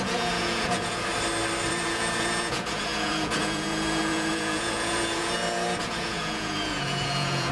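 Onboard sound of a Porsche 911 GT3 R's flat-six racing engine as the car slows for a corner, its note stepping down through the gears with a few sharp clicks, then running at lower revs.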